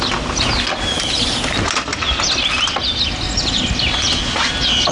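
Small birds chirping and twittering, many short chirps, over a steady low outdoor rumble, with a few sharp clicks.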